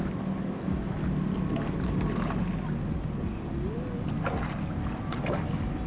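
Outdoor background noise: a steady low hum under a rushing noise, with a few faint clicks and a short wavering tone about three and a half seconds in.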